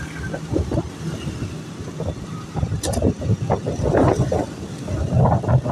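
Small motorcycle's engine running while riding, with wind buffeting the microphone and passing street traffic.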